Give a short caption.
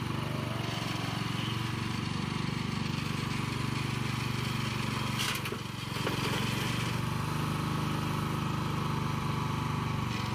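Bolens G14 lawn tractor's 14 hp Tecumseh engine running steadily.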